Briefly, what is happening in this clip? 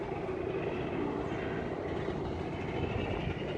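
Arrma Kraton RC truck's electric motor and drivetrain running steadily with the truck held up, the left front wheel not driven because its driveshaft has popped out.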